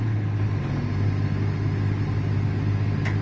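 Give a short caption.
Case MX255 Magnum tractor's six-cylinder diesel engine running steadily, heard from inside the cab, with two light clicks.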